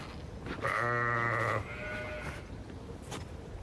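A Zwartbles ewe bleating once: a single low, wavering baa about a second long, starting about a second in.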